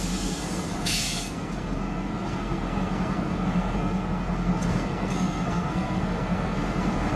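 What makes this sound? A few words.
diesel locomotive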